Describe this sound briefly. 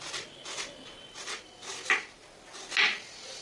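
Kitchen knife slicing an onion on a wooden cutting board.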